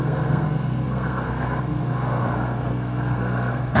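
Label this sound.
transporter engine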